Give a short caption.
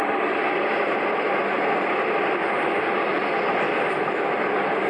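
Steady running noise inside the Iyonada Monogatari diesel sightseeing train as it travels at speed: an even rumble of engine and wheels on the rails.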